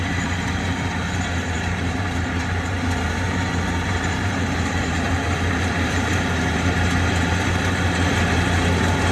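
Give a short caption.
Yanmar 82 rice combine harvester's diesel engine running steadily.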